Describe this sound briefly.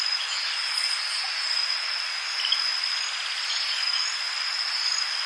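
Tropical night chorus of crickets and other insects: a steady high trill over a dense, even buzzing, dotted with many brief chirps and short rising calls.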